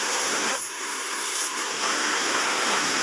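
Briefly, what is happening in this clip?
Fast river water rushing over rocks in rapids: a steady, loud rush of water.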